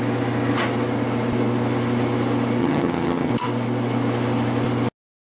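Metal lathe running in reverse at slow speed with the half nut engaged, a steady mechanical whine from its drive and gears as stainless steel wire winds onto a mandrel, with a few sharp clicks. The sound stops abruptly about five seconds in.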